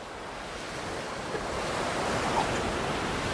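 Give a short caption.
Sea water rushing and sloshing around an action camera held underwater in shallow surf, sped up to double speed.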